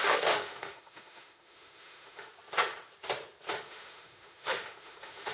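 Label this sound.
bubble wrap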